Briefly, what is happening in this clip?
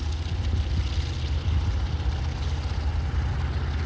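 TasRail diesel locomotives, 2054 leading, hauling a log train under power, their engines' low drone growing steadily louder as the train approaches.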